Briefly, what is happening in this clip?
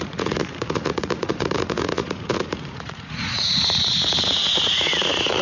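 Fireworks finale: dense, rapid crackling and popping from ground fountains and aerial bursts.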